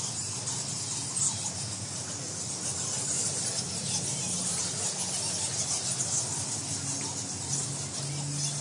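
A colony of roosting bats squeaking continuously. Many high-pitched calls overlap into a dense chatter.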